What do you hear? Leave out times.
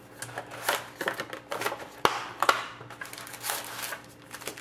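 Plastic shrink-wrap, cardboard and foil card packs of a Panini Certified hockey box rustling and crinkling as they are handled, in irregular crackles.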